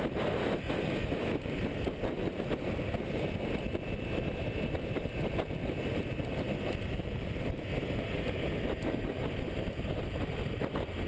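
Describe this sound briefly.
Honda CBR250R single-cylinder motorcycle riding at steady speed, heard as a loud, steady rush of wind over the mounted microphone mixed with engine and road noise.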